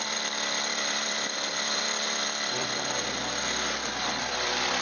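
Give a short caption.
RC model Hawk jet's engine running steadily with a high-pitched whine.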